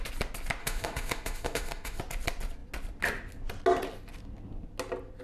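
A deck of tarot cards being shuffled by hand: a quick run of soft papery flicks and taps, thinning out after about four seconds, with one louder tap just before then.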